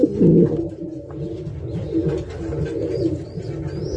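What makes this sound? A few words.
pigeon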